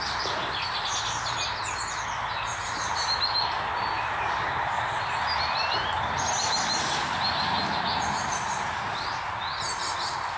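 Songbirds chirping in short, quick, high phrases again and again, over a steady background hiss.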